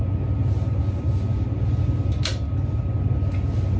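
A clothes hanger clicking once against the metal rail of a clothing rack, about halfway through, over a steady low hum.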